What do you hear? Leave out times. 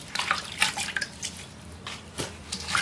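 Water splashing and dripping as vegetables are washed by hand in a stainless steel bowl of water and lifted out dripping.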